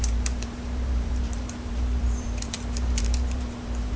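Scattered light clicks and ticks of a small wired reset button and its hardware being handled inside a generator's control panel, over a steady low hum that swells about once a second.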